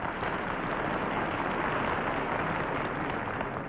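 Studio audience applauding, steady and even, fading out right at the end.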